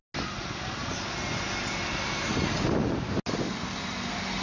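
Vehicle and street noise by the tramway, with wind on the microphone, broken twice by sudden cuts. A brief swell of sound comes about three seconds in.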